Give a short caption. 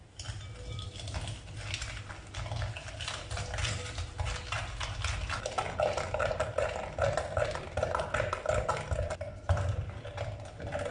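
Hand whisk beating egg, sugar and oil in a glass bowl.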